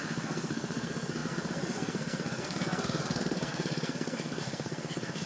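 A small engine running steadily off-screen, a fast, even chugging beat that is a little louder past the middle.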